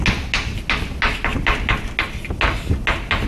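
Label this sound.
chalk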